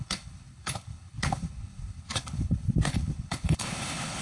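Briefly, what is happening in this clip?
Machete chopping at the base of a thin sapling.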